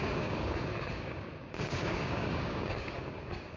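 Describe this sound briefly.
Pirotecnica Pannella aerial firework shells bursting one after another, each bang trailing off in a fizzing, crackling tail.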